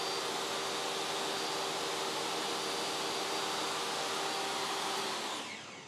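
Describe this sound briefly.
DeWalt 7492 table saw's 2 kW motor spinning a sanding disc with no workpiece on it, together with a dust extractor, in a steady loud whine and rush.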